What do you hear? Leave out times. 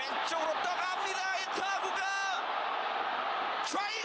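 Baseball stadium crowd noise under a TV commentator's voice, fading in from silence.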